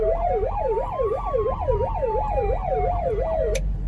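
A siren wailing in a fast warble, about three sweeps a second, over a second tone that slowly rises and then falls. It cuts off abruptly near the end, over the low rumble of the car on the road.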